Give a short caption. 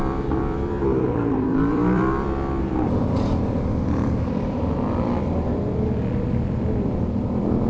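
Motorcycle engines running on a group ride, revved over and over so the pitch keeps rising and falling.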